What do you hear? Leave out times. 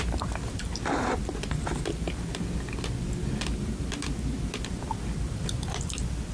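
Biting into and chewing fresh strawberries, a run of many small wet mouth clicks and smacks.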